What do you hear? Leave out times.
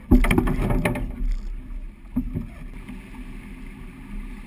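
Wind rushing over the microphone and water rushing past the hull of a sailing yacht in a stiff breeze, with several louder bursts in the first two thirds.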